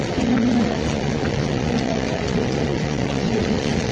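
Steady low rumbling background noise with no speech.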